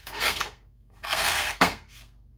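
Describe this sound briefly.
Strips of tape pulled off a roll in a tape dispenser and torn off, with the paper wrap rustling against the bowl. It comes as a series of short rasping pulls.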